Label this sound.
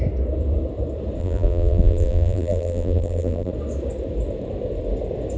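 rumble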